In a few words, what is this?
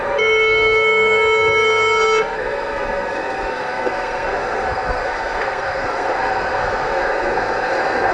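buzzer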